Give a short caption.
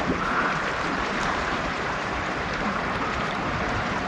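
Steady rush of a flowing river running over rocks along the bank.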